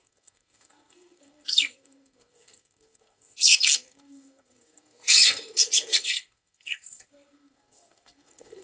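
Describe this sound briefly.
Small aviary birds giving short, high chirps, singly and in quick clusters.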